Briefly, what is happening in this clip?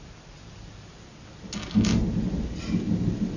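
Small plastic Lego bricks clicking and clattering as they are handled and pressed together.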